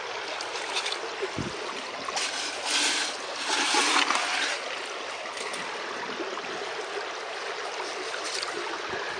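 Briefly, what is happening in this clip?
Stream water running steadily through a sluice box.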